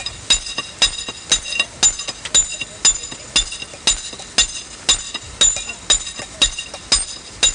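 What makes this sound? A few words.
hammer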